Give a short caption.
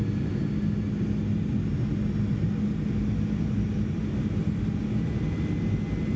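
Cabin noise inside a Boeing 737-400 on approach, its CFM56-3C1 turbofan engines and the rushing air giving a steady drone with a low, even hum.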